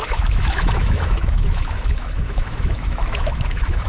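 Wind buffeting the microphone in a low, uneven rumble, with water splashing and lapping against a kayak's hull and a few small knocks and rustles.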